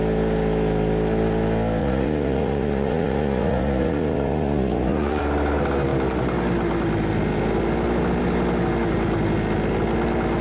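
Small two-stroke generator engine of a SIP Medusa T951 running steadily and a little unevenly, which the owner puts down to it needing to warm up and clear out or a mixture adjustment. About five seconds in its note dips and shifts, then settles, as the floodlight load is unplugged.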